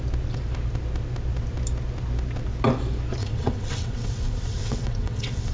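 Painting tools handled at the palette: a sharp knock about three seconds in, then a few lighter taps and a soft scrape as a palette knife is loaded with paint, over a steady low hum.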